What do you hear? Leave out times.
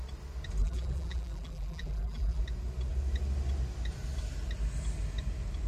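Low road and engine rumble heard from inside a moving car in city traffic.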